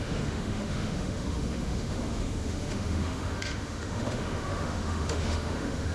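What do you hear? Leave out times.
Busy Korean BBQ restaurant din: a steady sizzle over a low extractor hum, with scattered light clicks of metal chopsticks against metal bowls.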